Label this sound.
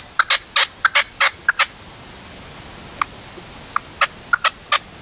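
partridge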